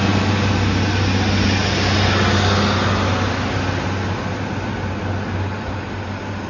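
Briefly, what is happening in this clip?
Class 155 Super Sprinter diesel multiple unit departing.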